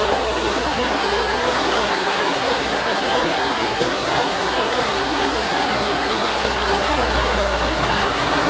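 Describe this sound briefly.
Steady rushing of a small mountain river's flowing water, with a low rumble that comes and goes underneath.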